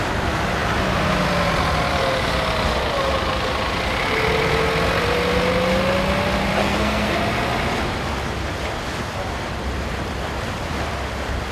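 Ship's deck crane winch running while hoisting a timber load: a motor whine that slides down in pitch and then climbs again, over steady wind and harbour noise. The whine stops about seven and a half seconds in, leaving only the wind and harbour noise.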